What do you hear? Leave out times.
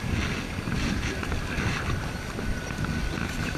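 Kayak paddling: a double-bladed paddle dipping and pulling through calm canal water.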